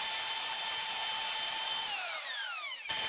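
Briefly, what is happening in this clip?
Bosch Professional power drill boring through thin sheet-metal van wall.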